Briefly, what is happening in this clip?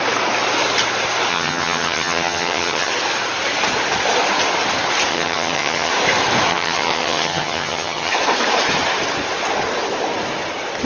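Wind buffeting the microphone over steady sea noise.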